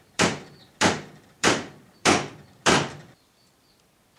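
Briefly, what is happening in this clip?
Hammer blows on steel, driving a U-joint bearing cup into a driveshaft yoke. The sharp, ringing strikes come in groups.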